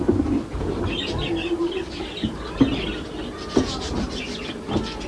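Budgerigars chirping and chattering in many short calls, with a few sharp clicks and knocks as nest boxes are handled and opened.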